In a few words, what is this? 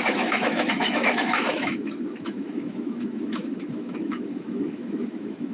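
robot dog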